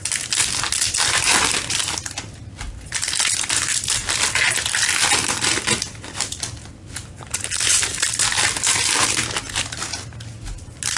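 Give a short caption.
Foil trading-card pack wrappers, 2021 Topps Stadium Club Chrome packs, being torn open and crinkled by hand one after another.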